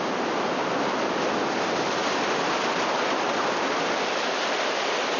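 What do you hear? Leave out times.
Ocean surf washing against the shore: a steady rush of breaking waves that swells gently now and then.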